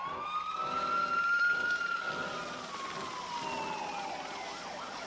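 Police car sirens wailing. One siren rises at the start and then slowly falls in pitch, and faster warbling sirens join near the end.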